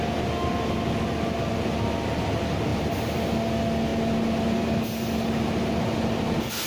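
Diesel-electric locomotive hauling passenger coaches slowly through a station platform, its engine running with a steady hum. A short hiss comes near the end.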